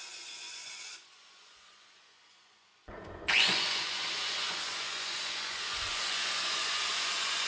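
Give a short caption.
Angle grinder grinding down the steel VANOS gear of an M54 intake camshaft while the gear spins in a bench drill's chuck, shortening the gear by 5 mm. The grinding is a steady, loud hiss over a motor whine.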